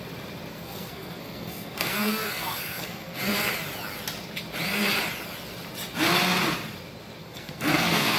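Hand blender pureeing cooked dal, run in about five short bursts, its motor pitch rising as each one starts, over a steady background hiss.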